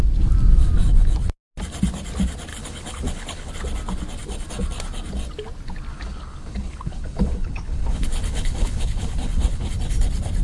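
A low rumble of wind on the microphone, then, after a short break, a small metal point scratching and scraping at a hand-held block in short rubbing strokes with light ticks. The scraping turns hissier over the last few seconds.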